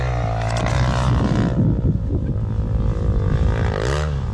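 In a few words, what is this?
dirt bike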